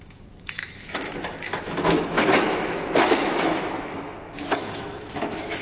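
Sheet-metal apartment mailbox being opened by hand: small metallic clicks and rattles of a key and the thin metal door, with a stretch of rustling in the middle and more clicks near the end.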